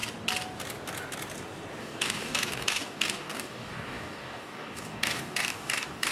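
Camera shutters clicking in quick runs, three clusters of sharp clicks a few tenths of a second apart, as photographers shoot the dancers while they hold a pose.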